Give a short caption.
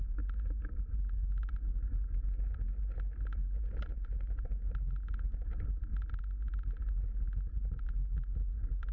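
Mountain bike ridden over a rough dirt track, heard through a camera mounted on the bike or rider: a loud, steady low rumble with constant rattling and clicking from the bumps.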